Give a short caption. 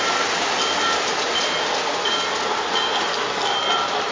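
O-gauge model trains running on three-rail track, wheels rumbling and clattering over the rails.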